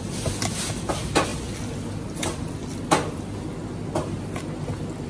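Gloved hands handling marinade-coated lamb steaks, with scattered soft slaps and knocks as steaks are pulled from a plastic bowl and laid in a plastic tub, about every second. A steady low hum runs underneath.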